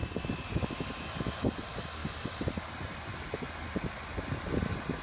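Outdoor AC condensing unit running just after being switched back on following a refrigerant recharge: the condenser fan blowing steadily, with faint steady high tones and irregular low gusts of air buffeting the microphone.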